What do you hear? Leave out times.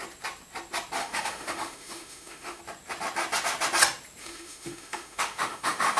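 Coarse sandpaper scrubbed back and forth over the plastic shoulder of a model rocket nose cone, roughing the surface so super glue can grip.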